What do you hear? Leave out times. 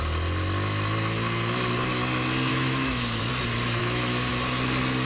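Motorcycle engine running as it is ridden, heard from on the bike.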